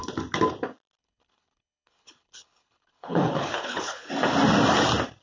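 Handling noise from a metal-bodied electric drill and its cord knocking and scraping as the drill is set down on a wooden floor. There is a short clatter at the start, a pause, then a longer rough scraping and rustling about three seconds in. The drill's motor is not running.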